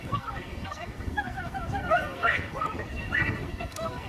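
A dog yipping and barking in a rapid string of short, high calls, thickest around the middle.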